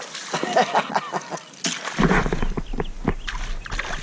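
A fish splashing and thrashing at the water's surface as it strikes a topwater lure, a run of sharp, irregular splashes. The angler takes it for a trout.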